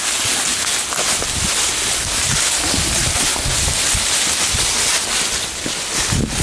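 Footsteps of a group walking through dry fallen leaves: continuous crunching and rustling, with wind and handling noise on the microphone.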